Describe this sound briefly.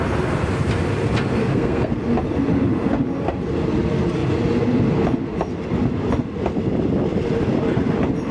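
Passenger coaches of an express train passing close by at speed: steel wheels rumbling and clicking over the rail joints.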